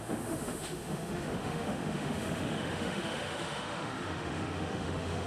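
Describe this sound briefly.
C57 180 steam locomotive passing close by.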